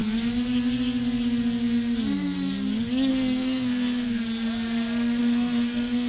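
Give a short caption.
Multirotor camera drone's electric motors and propellers spinning up for take-off.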